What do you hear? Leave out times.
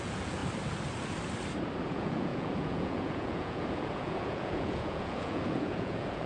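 Steady rush of river water running over a stony bed.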